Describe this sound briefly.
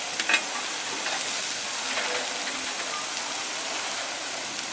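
Thin meat cutlets sizzling in oil on a flat steel teppanyaki griddle, a steady hiss.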